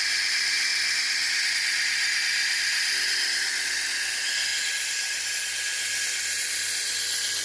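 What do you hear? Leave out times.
Shop-built 2x72 belt grinder running with no workpiece: the hum of its 1.5 hp three-phase motor, driven by a variable frequency drive, under the high hiss and whine of the 2-inch belt running over its wheels.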